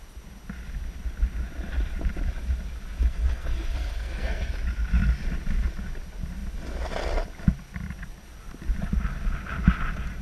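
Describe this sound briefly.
Snowboard riding down through snow, heard from an action camera on the rider: a low rumble full of small bumps.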